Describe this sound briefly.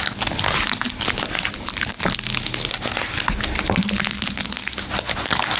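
Reformed gym chalk being crushed by hand: a dense run of crisp crunching and crumbling crackles.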